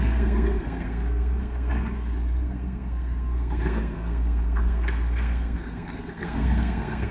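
Diesel engine of a Doosan wheeled excavator running steadily while its bucket digs into and breaks up demolition rubble, with several crashes of concrete and debris through it.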